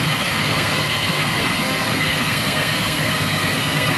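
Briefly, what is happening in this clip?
Split-frame cold cutter clamped around well casing, running steadily as it cuts: a constant motor whine with several high tones over a hiss.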